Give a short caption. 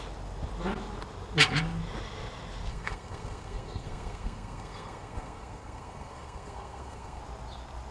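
Iron gate being handled and shut.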